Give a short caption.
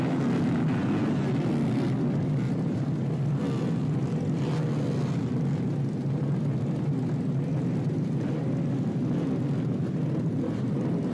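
Engines of many racing underbone motorcycles running at once in a tightly packed group, a loud continuous drone.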